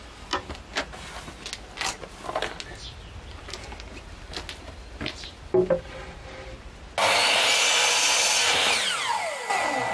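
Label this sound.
mitre saw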